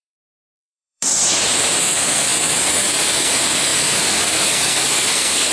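Swirling water fountain: a large volume of water pouring and rushing through a whirlpool bowl, a steady, hissing rush that comes in suddenly about a second in.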